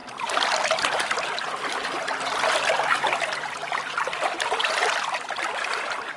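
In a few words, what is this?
lake waves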